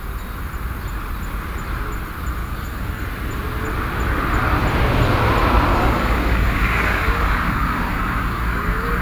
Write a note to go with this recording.
Next to the temple, Birdsong sound, Small village, Traffic Sound, Sony PCM D50+ Soundman OKM II